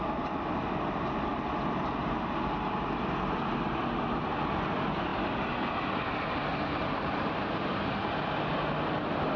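An Indian Railways WAG-7 electric freight locomotive passing at close range: a steady, loud rumble of wheels on rails and running gear, with a faint steady whine running through it.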